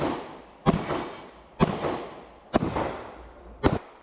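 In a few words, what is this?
pistol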